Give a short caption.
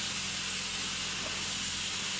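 Self-serve car wash pressure-washer wand spraying water onto a car, a steady hiss over a steady low hum from the pump. It is briefly louder a few times.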